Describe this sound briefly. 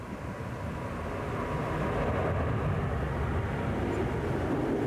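Jet noise of a twin-engine Boeing 787 airliner passing low overhead with its landing gear down.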